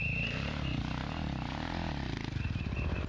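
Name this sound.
dirt bike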